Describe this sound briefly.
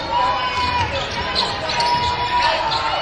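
Basketball gym during play: sneakers squeaking on the hardwood and a ball bouncing, over crowd chatter.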